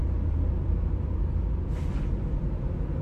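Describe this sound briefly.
Steady low rumble.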